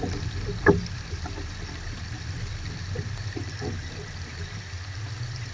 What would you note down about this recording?
2 contact microphones attached to branches of 2 tall spruces. The trees stand beside a creek 100 meters away from the railway line Göttingen-Kassel. At 6:50 there is a short local train and at 8:00 there is a cargo train passing.